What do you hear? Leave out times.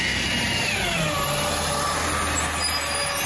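Peterbilt 320 garbage truck's diesel engine running as the truck slows and pulls up.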